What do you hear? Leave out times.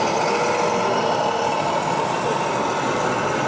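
Radio-controlled model trucks running: a steady mechanical din of small electric drives and gearing, with a squealing whine, in a reverberant show hall.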